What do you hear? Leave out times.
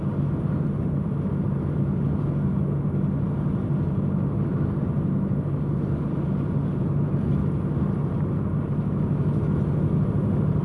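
Steady drone of a lorry's engine and tyres on the road at a constant cruising speed, an unchanging low hum over a rumble of road noise.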